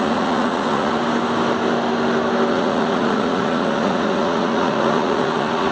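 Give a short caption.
Railway wheelset press machine running, a loud steady hum with a constant pitch, typical of its hydraulic pump unit under power.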